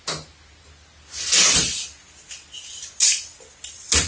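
Steel tape measures being handled and extended: a short scraping rattle about one and a half seconds in, the loudest sound, and a few sharp clicks of the blade and case later on.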